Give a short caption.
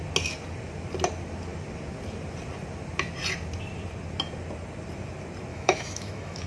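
Metal spoon and fork clinking and scraping against a plate during a meal: about a dozen short, light clinks at uneven intervals.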